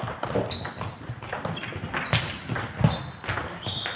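Table tennis rally: the ball clicking sharply off rackets and table in a quick, irregular back-and-forth, with a few short high squeaks mixed in.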